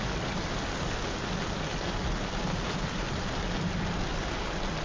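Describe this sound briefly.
Steady rain falling.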